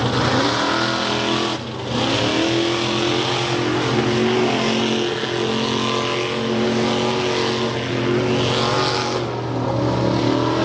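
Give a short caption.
Mega mud trucks' engines revving hard as they churn through a deep mud bog, the engine pitch dropping and climbing again and again with the throttle, over a thick hiss of spinning tyres and flying mud.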